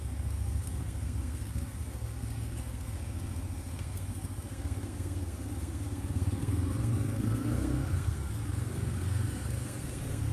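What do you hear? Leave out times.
Heavy rain falling on wet concrete, a steady hiss under a loud, uneven low rumble.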